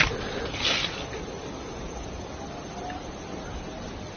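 Crickets chirping: a faint, steady, high-pitched trill in the evening garden. Two soft rustles come in the first second.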